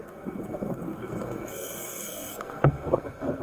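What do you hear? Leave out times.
Scuba regulator breathing underwater.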